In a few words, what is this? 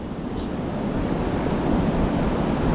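wind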